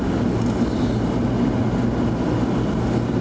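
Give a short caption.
Steady engine drone and road noise of a vehicle driving along, heard from inside the cabin.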